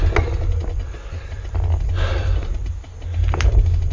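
A cyclist breathing hard, heavy panting breaths about every second and a half from the effort of a very steep climb, over a steady low rumble, with a couple of sharp clicks.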